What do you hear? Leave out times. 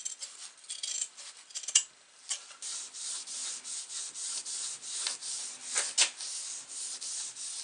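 Sandpaper rubbed by hand over the black-painted steel head of a hammer to scuff the paint.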